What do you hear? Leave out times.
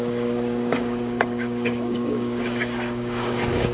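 Steady electrical mains hum, a low buzz with higher overtones, with a few faint clicks and knocks.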